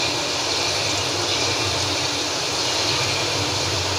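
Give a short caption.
Jalebi batter frying in hot oil in a steel kadai, sizzling with a steady hiss.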